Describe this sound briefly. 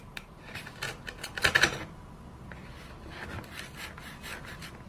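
A bench chisel chopping and paring a shallow hinge mortise into the edge of a birch board by hand: scattered sharp taps and short scraping shaves of wood, with quiet gaps between.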